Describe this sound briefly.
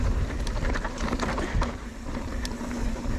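Mountain bike riding a rough dirt trail: steady wind rumble on the microphone and tyre noise, with frequent knocks and rattles from the bike over bumps.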